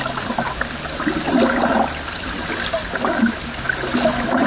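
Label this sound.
paddle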